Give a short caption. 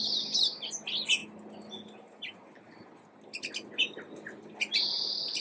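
Several wild songbirds chirping and calling, short high calls coming and going.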